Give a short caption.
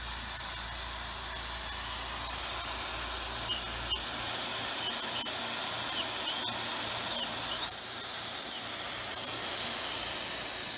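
Tormach PCNC 770 CNC mill peck-drilling a deep hole in aluminium with a small drill bit, its spindle at about 6400 rpm under a hissing flood-coolant spray.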